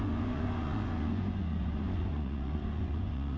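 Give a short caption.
Side-by-side UTV engine running at trail speed.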